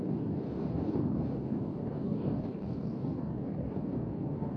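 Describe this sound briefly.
Mitsubishi Lancer Evolution rally car's turbocharged four-cylinder engine revving hard on a gravel stage, its revs rising and falling, over a steady rush of tyres on gravel.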